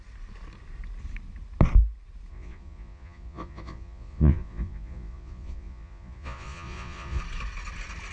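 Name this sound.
wind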